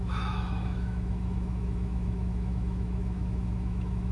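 Semi truck's engine idling, a steady low drone heard inside the cab. About half a second in there is a brief higher-pitched sound lasting well under a second.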